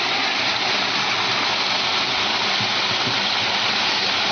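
Water rushing steadily through the opened concrete sluice gate of a fishpond dike as the pond is drained.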